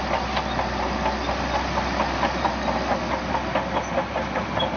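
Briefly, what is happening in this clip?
Shantui DH17C2 bulldozer at work: its diesel engine running steadily under load, with a dense, rapid clanking from its steel tracks.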